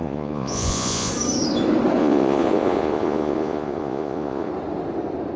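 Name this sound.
roller coaster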